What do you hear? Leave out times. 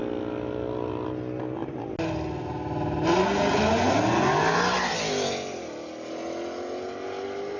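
High-horsepower donk drag cars running wide-open down the strip, starting suddenly and loud, with the engine note climbing and dropping through gear changes.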